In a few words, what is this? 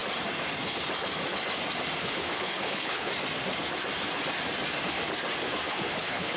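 freight train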